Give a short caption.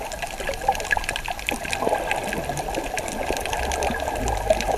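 Underwater water noise picked up by a submerged camera: a steady muffled sloshing and gurgling with many small crackles and clicks scattered through it, and a few sharper knocks.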